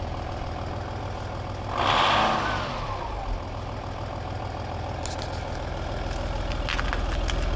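Volkswagen Passat 2.5 V6 TDI turbodiesel idling steadily. About one and a half seconds in, a brief louder rush of noise with a falling tone passes over it, and a few sharp clicks follow near the end.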